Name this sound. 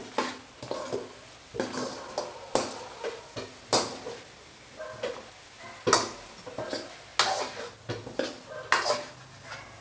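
stirring spoon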